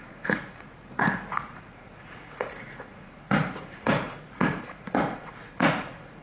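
About ten sharp, irregular knocks and taps of hard plastic slime containers being handled and set down on a hard surface, the loudest in the second half.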